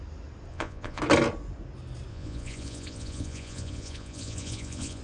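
Water running from a tap into a sink, starting about two seconds in. It follows two knocks, the second of which is the loudest sound.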